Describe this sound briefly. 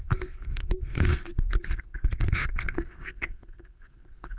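Boots and gear crunching and scraping through deep, trampled snow in irregular steps, heard from a camera worn by someone walking.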